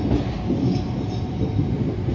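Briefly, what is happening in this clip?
South Western Railway passenger train running along the platform, a steady rumble of wheels on rails with irregular sharp clicks from the wheels over the track and a faint steady hum.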